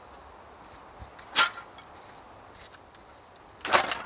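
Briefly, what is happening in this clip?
Split wooden kindling sticks clattering as they are laid piece by piece into a fire lay.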